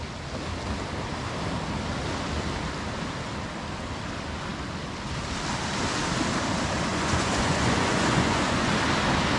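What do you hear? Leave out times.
Small waves breaking and washing up a sandy beach.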